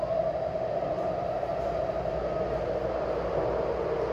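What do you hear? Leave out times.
Taipei Metro C371 high-capacity steel-wheel metro train running between stations, heard from inside the passenger car: a steady running noise with a constant hum of a few tones.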